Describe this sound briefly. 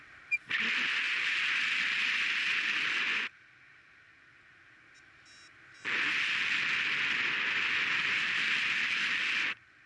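Wind rushing over the microphone in flight under a paraglider.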